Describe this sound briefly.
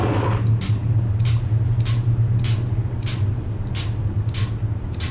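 Spray-painting rig: a steady low hum from the air compressor.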